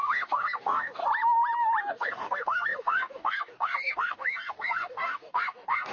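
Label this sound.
duck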